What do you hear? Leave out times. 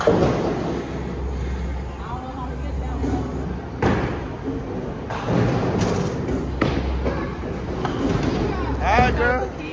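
Bowling alley noise: repeated thuds and knocks of bowling balls and pins, over a low rumble and a background of voices.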